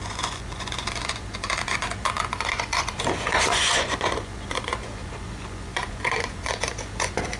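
Scissors snipping through patterned craft paper in a run of short, faint cuts. The cuts start about a second in, pause briefly, and come again a few times near the end.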